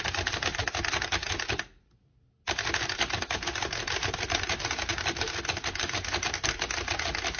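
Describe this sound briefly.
Bennett typewriter, a tiny single-element machine with a type cylinder, clattering under fast touch typing.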